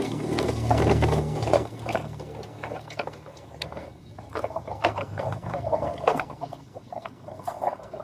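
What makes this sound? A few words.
toy truck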